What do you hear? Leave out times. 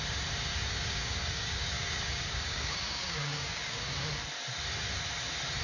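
Vacuum dust extraction running steadily through the pocket-hole jig's hose attachment, a continuous hiss with a steady hum.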